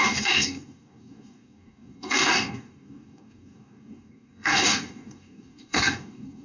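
Metal forks clinking and scraping against a stainless steel pot as fettuccine is lifted out of it, in four short clattering bursts.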